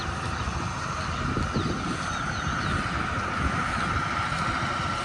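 Wind buffeting the microphone in an uneven low rumble, with a faint steady tone underneath and a few faint short chirps high up in the first half.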